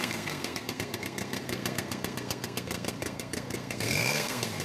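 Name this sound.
model airplane engine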